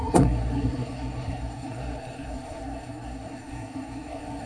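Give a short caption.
Diosna SP80 spiral dough mixer running empty, its motor and drive giving a steady whine over a low rumble as the stainless bowl and dough hook turn.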